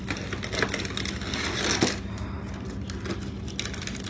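Close crackling and crunching handling noise right at the microphone: many small, irregular sharp clicks, over a steady low hum.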